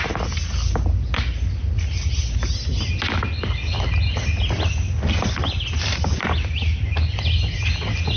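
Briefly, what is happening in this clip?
Loose stones knocking and clinking against each other as they are set by hand into a rock-lined creek bed, with several sharp knocks.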